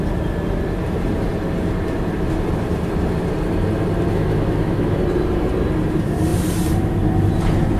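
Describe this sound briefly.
Scania K94IB coach heard from inside the cabin: the engine runs steadily.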